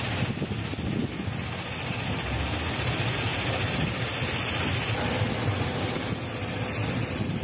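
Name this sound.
diesel engine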